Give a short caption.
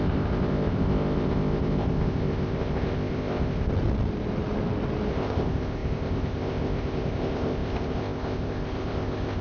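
Honda CBR sport motorcycle cruising at about 130 km/h. The engine holds a steady, unchanging drone under a rush of wind on the microphone.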